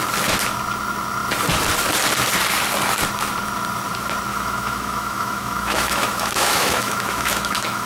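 Plastic wrap on a multi-pack of toilet paper rolls crinkling as the package is handled and turned over, in three short bouts, over a faint steady hum.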